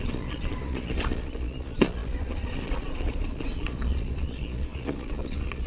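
Bicycle rolling over a rough gravel and dirt trail, with a low tyre rumble and irregular sharp knocks and rattles from the bike on the bumps; the loudest knock comes about one and a half seconds in. Birds chirp faintly.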